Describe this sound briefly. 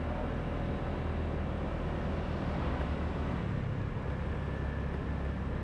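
Motor scooter being ridden at a steady cruising speed: its engine and the road noise run evenly, with no sudden changes.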